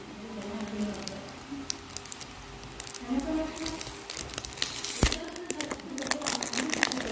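Clear plastic wrapping crinkling and tearing as it is peeled off a mirror cube, a run of small crackles that gets busier near the end, with one sharp snap about five seconds in.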